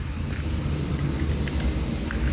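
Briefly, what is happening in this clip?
Scattered light clicks and ticks of a plastic-bodied neutral safety switch assembly with its metal band and wire leads being handled and turned over in the hands.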